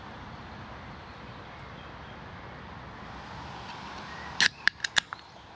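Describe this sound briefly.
A lighter struck several times.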